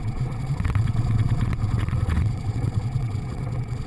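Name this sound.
vehicle engine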